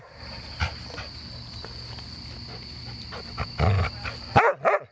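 A large dog growling and giving short barks right at the microphone: one call at the start, then a cluster of several near the end.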